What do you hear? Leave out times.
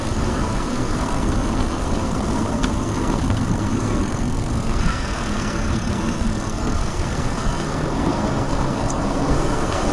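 Steady rush of wind on the microphone and tyre noise from an e-bike rolling along a paved path.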